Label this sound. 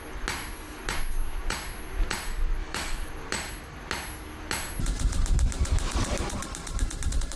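hammer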